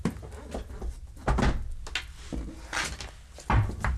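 Tarot cards and their box being handled on a table: a few light knocks and taps, the two loudest about one and a half seconds in and near the end.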